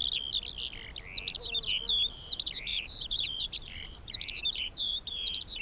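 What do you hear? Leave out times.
Eurasian skylark singing: one long, unbroken stream of rapid, quickly changing high trills, chirps and whistles with no pause.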